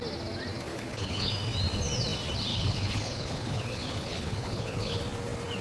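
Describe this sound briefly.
Several wild birds chirping, trilling and whistling in short, overlapping calls, over a low steady rumble of background noise.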